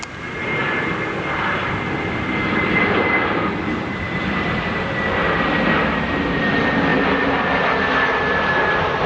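Twin-engine Airbus A320-family jet airliner on final approach and flare, its engines at low approach thrust: a steady rushing jet noise with a high fan whine that slowly falls in pitch. A brief click sounds just at the start.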